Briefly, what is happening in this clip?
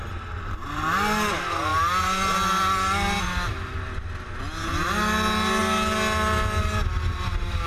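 Minimotard's small single-cylinder engine heard onboard, revving up hard out of each corner and dropping back off the throttle going into the next, over and over. A steady wind rumble on the microphone runs underneath.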